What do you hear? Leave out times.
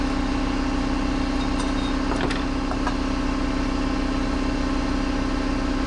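Air compressor running with a steady, unbroken drone.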